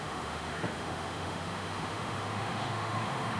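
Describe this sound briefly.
A hooked tench splashing and swirling at the surface while it is played on a feeder rod: a few short, sharp splashes.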